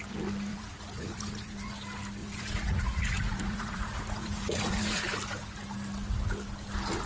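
Small waves lapping and trickling over the stones at the water's edge, faint, with a few soft low thumps.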